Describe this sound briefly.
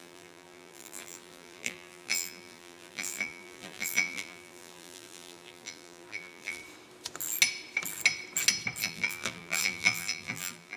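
Runs of quick, sharp metallic clicks, typical of a hand ratchet or bit driver, as screws are backed out of a linear actuator's housing.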